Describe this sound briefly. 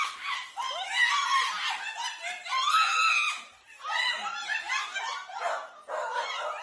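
Women screaming and squealing with joy, mixed with laughter: high-pitched, near-continuous excited cries on a surprise reunion with a friend.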